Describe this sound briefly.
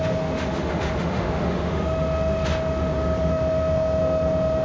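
Case IH 150 tractor at work with a maize planter, its engine running steadily under a constant high-pitched whine.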